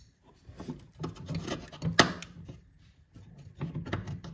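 A spanner working a tight nut on the wiper motor mounting under a car's dashboard: irregular metallic clicks and scraping as the spanner is fitted and turned, with hands rubbing against the old wiring loom. The sharpest click comes about two seconds in.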